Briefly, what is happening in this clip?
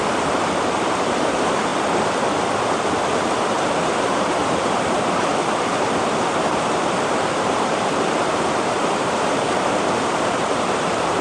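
Shallow rocky river running over boulders in small rapids: a steady, even rush of water.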